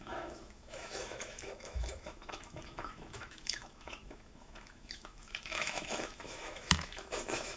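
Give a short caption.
Crispy battered fried chicken drumstick being bitten and chewed, with sharp crunches of the fried crust throughout.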